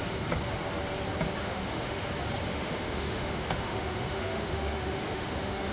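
Busy street-market ambience: a steady low rumble and hum with indistinct crowd chatter, broken by a few scattered sharp knocks.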